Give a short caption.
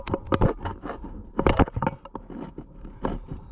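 Climbing rack clinking and scraping: carabiners and cams on the harness jingling in many short, sharp clicks, mixed with scuffing and rubbing against the rock as the climber moves.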